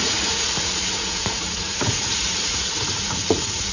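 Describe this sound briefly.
Minced garlic sizzling in hot oil in an aluminium pot, with a wooden spatula stirring and scraping and tapping against the pot in many quick clicks.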